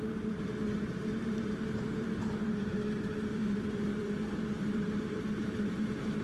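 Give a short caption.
Self-propelled forage harvester running steadily under load while chopping standing corn for silage, a continuous mechanical drone with a steady low hum.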